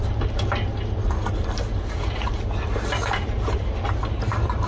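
Tibetan Mastiff puppy eating from a stainless steel bowl: faint, scattered clinks and clicks of food and teeth against the steel, over a low steady rumble.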